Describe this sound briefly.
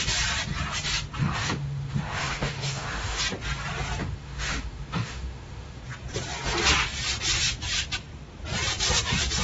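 Wide bristle paintbrush scrubbing oil paint onto unstretched canvas in quick, irregular strokes.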